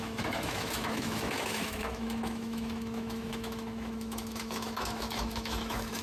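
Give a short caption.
Garbage truck running its hydraulic packer.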